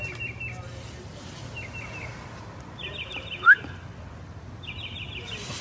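A songbird chirping in short buzzy trills every second or two. A single sharp, high squeak a little after the middle is the loudest sound.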